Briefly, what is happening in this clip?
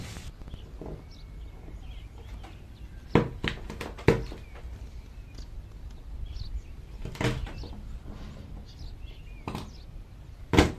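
Large kitchen knife chopping garlic cloves on a bamboo cutting board.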